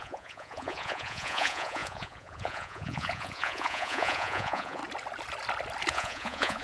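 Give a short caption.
Shallow muddy water sloshing, splashing and squelching as hands and knees churn through it while groping in the mud for fish, in an irregular stop-start texture.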